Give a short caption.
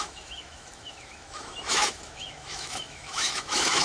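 Small electric motor and gears of a Gen8 RC rock crawler whirring as it crawls over bricks and wood.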